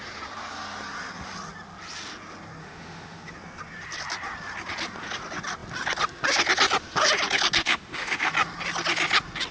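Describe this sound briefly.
Vultures squabbling at a carcass, making harsh, rasping calls.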